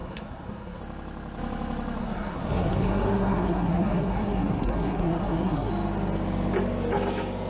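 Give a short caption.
Kubota mini excavator's diesel engine idling.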